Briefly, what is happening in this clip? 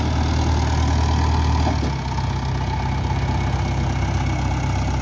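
Diesel engine of a JCB 3DX backhoe loader running while it works, its note rising and falling with the load several times.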